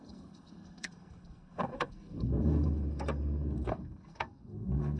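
Small electric boat motor humming in two short runs, the first for about a second and a half from about two and a half seconds in, the second near the end. Several sharp clicks come between them.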